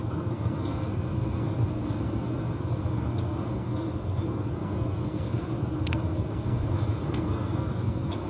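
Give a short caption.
Steady low rumble of background noise with no speech, broken by a few faint clicks.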